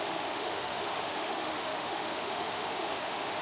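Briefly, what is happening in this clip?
Waterfall cascading down a rock face into a rocky river: a steady, unbroken rush of falling and tumbling water.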